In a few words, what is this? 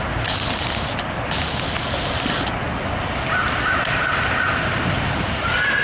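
horse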